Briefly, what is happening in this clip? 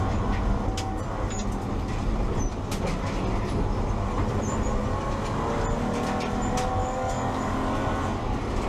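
BMW E30 325i's 2.5-litre straight-six engine heard from inside the caged cabin under hard driving, its revs climbing and dropping again and again.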